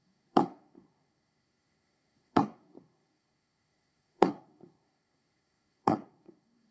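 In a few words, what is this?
handgun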